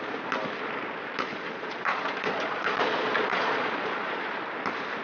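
Small-arms fire from a rifle squad: about a dozen sharp shots at irregular intervals, with a quick cluster near the end.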